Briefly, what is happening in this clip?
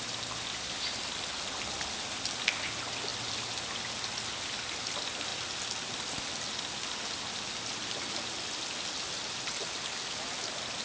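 Rainwater dripping and trickling off a rock face into a waterhole after overnight rain: a faint, even patter with scattered louder drips.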